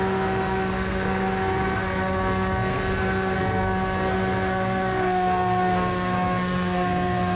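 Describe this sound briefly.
Onboard sound of a radio-controlled model plane's motor and propeller at high throttle: a steady buzzing drone with a clear pitch through the takeoff and climb.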